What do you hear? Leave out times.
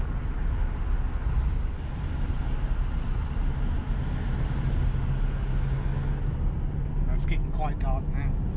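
Steady engine drone and road noise inside a Ford Transit van's cab while driving.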